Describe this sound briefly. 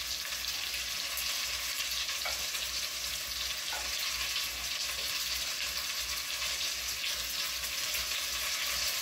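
Flour-dredged beef pieces frying in hot butter and olive oil in a Dutch oven, a steady sizzle as the fat comes up to heat, with a few faint clicks.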